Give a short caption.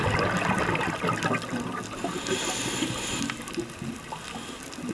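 A scuba diver's regulator breathing underwater.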